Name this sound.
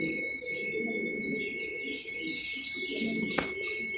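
birds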